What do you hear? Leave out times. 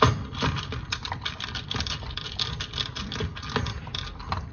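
An Australian Shepherd gobbling dry kibble from a slow-feeder bowl: rapid crunching, with pellets clattering against the bowl.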